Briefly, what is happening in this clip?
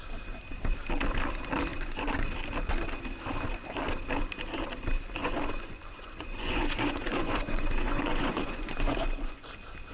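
Mountain bike descending a loose, rocky trail: tyres crunching and skittering over stones, with the bike frame and parts rattling and knocking over the bumps, picked up by a helmet-mounted camera.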